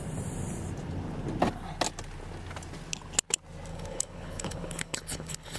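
Clicks, knocks and rattles of a hand working switches and controls inside a patrol car, over the steady low hum of the idling car. The sharpest pair of clicks comes about three seconds in.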